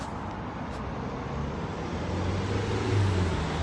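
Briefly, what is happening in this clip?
A car passing on the road.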